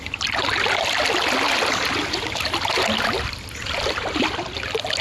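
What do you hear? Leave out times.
River water swishing and splashing close by in three surges, as something moves through it, with small drips and clicks in between.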